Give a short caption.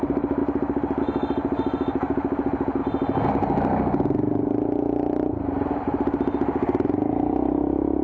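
Motorcycle engine running steadily under way, heard from the rider's own bike with wind and the noise of surrounding traffic.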